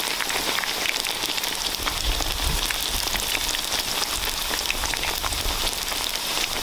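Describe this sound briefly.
Ground chicken patties shallow-frying in hot oil in a skillet: a steady sizzle full of dense, fine crackling pops.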